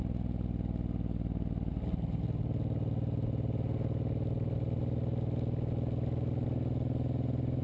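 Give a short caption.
Suzuki Boulevard M109R's 1783 cc V-twin engine running under way.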